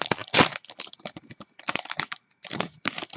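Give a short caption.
Crimp-sealed wrapper of a 2014 Topps Gypsy Queen baseball card pack being torn open and crumpled in the hands: a dense run of sharp crackles and crinkles.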